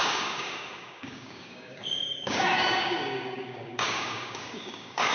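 Badminton rally: rackets striking the shuttlecock about five times, every second or so, each hit ringing out in a large hall, with spectators' voices in between.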